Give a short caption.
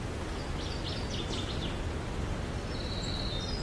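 Songbirds singing over a steady low background rumble.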